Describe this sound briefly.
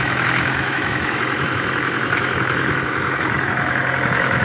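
Tractor diesel engine running steadily while it powers a rear-mounted backhoe digging into brush.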